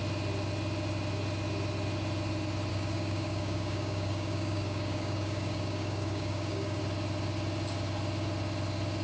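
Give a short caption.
Shop air compressor running steadily, a constant unbroken hum throughout.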